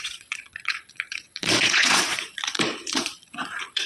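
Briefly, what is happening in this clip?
Cardboard gift box and its brown paper packing being torn open and crumpled by hand, in irregular bursts of tearing and crinkling.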